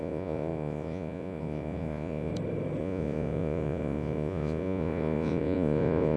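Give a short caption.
Vintage twin-engine piston propeller aircraft in formation, a Douglas DC-3 with three Beechcraft 18s, flying past with the drone of their radial engines. The sound builds steadily louder as they come overhead, and the engine pitch bends downward as they pass.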